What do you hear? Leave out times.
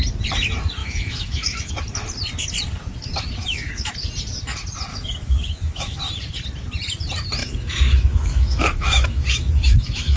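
Small birds chirping on and off, with a cleaver chopping boiled pig intestine on a wooden board.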